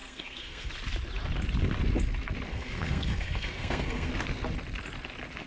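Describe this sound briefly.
Mountain bike riding along a dirt trail.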